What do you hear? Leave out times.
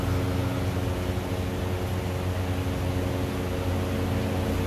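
Steady machine hum with several fixed low tones, like a fan or air-conditioning unit running, with a few faint sharp clicks scattered through it.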